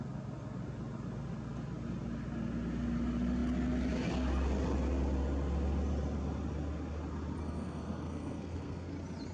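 Low, steady engine hum of a motor vehicle, growing louder toward the middle and then fading again, as of a vehicle passing.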